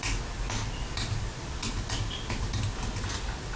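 Computer keyboard keys clicking in an irregular run of about a dozen keystrokes: a password being typed at an SSH login prompt.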